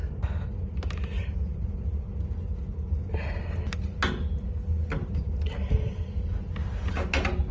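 Scattered metallic clicks and scrapes of an open-end wrench working the square stems of two stop valves on heating pipes, turning them shut to isolate a circulator pump, over a low steady hum.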